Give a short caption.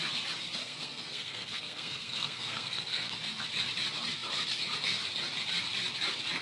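A pack of pugs snuffling and grunting as they jostle together, over a steady hiss.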